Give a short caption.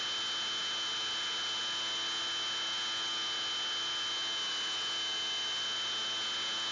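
Electric motor and propeller of a Bixler 3 RC plane running at steady throttle under autopilot: a constant high whine of several steady pitches over a hiss.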